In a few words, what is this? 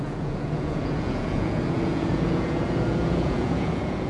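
vehicle engine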